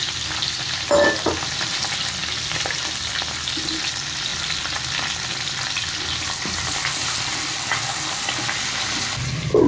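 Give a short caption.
Onion and green capsicum pieces frying in hot oil in a pan.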